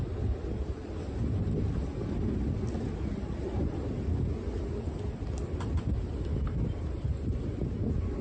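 Wind buffeting the microphone, an uneven low rumble that rises and falls, with a few faint ticks about five and a half seconds in.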